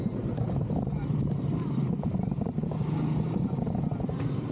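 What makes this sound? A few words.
wind noise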